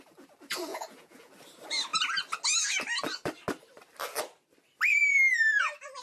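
Girls squealing and giggling in high voices, then a loud, shrill shriek about five seconds in that slides down in pitch and breaks off.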